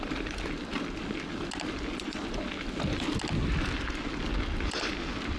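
Mountain bike rolling down a dirt trail: a steady low rumble of tyres on dirt and air rushing past the camera, broken by several sharp clicks and clatters from the bike, the loudest about four and a half seconds in.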